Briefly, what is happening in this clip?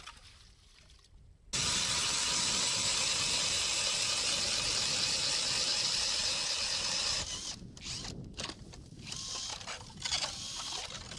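Cordless drill driving an ice auger, boring a hole through lake ice: a steady motor whine with the grinding of the auger in the ice.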